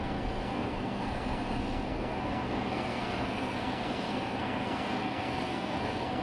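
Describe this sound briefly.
Caterpillar D11R CD Carrydozer's V8 diesel engine working under load as the dozer pushes a full blade of soil, a steady high whine held over the engine's drone.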